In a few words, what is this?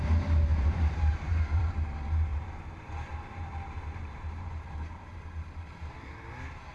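snowmobile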